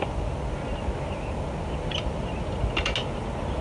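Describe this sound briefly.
Manual caulk gun clicking a handful of times as its trigger is squeezed to push painter's caulk into trim joints, over a low steady rumble.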